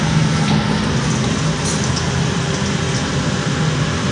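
Steady low hum of a ship's machinery and ventilation, with one faint click about two seconds in.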